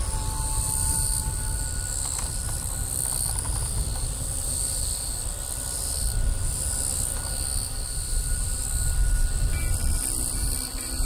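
Insects buzzing in a steady high chorus that swells and fades in slow pulses, over a low rumble, with a faint thin whine.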